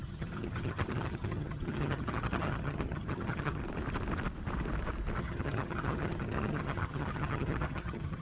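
Loud, constant wind buffeting on the microphone, with a heavy low rumble and rough crackle.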